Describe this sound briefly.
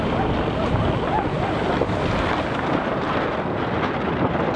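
Steady rush of wind buffeting the microphone aboard a racing sailboat under sail, with faint crew voices under it.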